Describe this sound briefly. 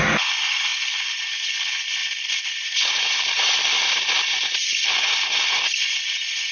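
Handheld gas torch flame hissing steadily as it heats the edge of a seized piston in a rusted flathead V8 cylinder.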